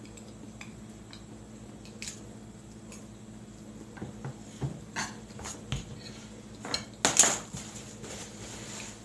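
Metal fork clinking and scraping against a plate while eating, in scattered taps that cluster in the second half, the loudest a couple of sharp clinks.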